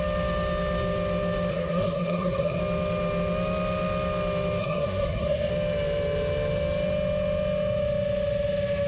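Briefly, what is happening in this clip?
Quadcopter's four brushless motors (T-Motor F40 Pro II, 1600 kV) spinning 6-inch three-blade props in flight.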